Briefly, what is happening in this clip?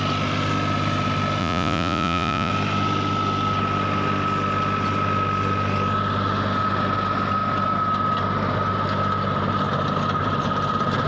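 Fiat 480 tractor's diesel engine idling steadily, with a constant high whine over the low engine hum.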